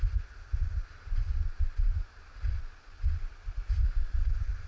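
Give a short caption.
Kayak hull sliding and scraping over snow in jerks.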